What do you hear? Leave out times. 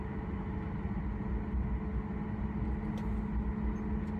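Cabin noise inside a Boeing 737-800 taxiing, its CFM56 jet engines at idle: a steady hum with a low droning tone over an uneven low rumble.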